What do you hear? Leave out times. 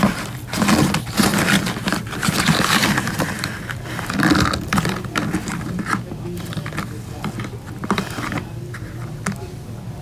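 Fingers squeezing and pulling apart crumbly styrofoam slime (styrofoam cup dissolved in nail polish remover) on a paper plate: irregular crackling and tearing with sharp clicks. The slime has broken down into pieces, so it tears instead of stretching.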